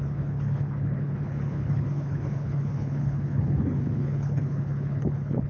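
Cruise boat's engine running with a steady low hum, under a rushing haze of wind and water. A few short knocks come near the end.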